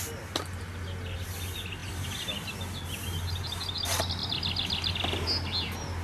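Small birds singing, with scattered high chirps and a fast trill of repeated notes from about two to four and a half seconds in. A steady low hum sits underneath, and there are two sharp clicks, one early and one about three and a half seconds in.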